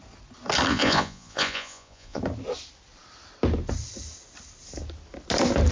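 Knocks and clunks of a plastic cyclone dust separator and its PVC pipe being handled as the pipe is worked out of its coupling: several separate dull thumps, the loudest about half a second in and near the end.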